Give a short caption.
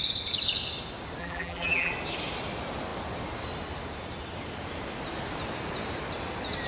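Songbirds singing over a faint steady hiss of outdoor air.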